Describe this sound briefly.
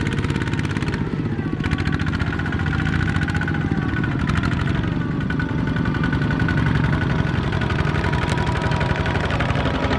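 Single-cylinder diesel engine of a Kubota two-wheel walking tractor running steadily while it pulls a loaded trailer, its pitch rising and falling a little.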